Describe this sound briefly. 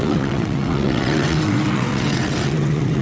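MX2 motocross bikes racing on a dirt track, engines revving hard and shifting through the gears, the pitch climbing and dropping again and again.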